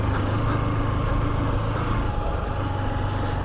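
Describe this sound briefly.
Motorcycle engine running steadily at low revs while riding a rough dirt track.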